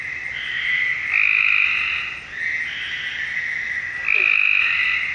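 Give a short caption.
A chorus of frogs calling at a pond.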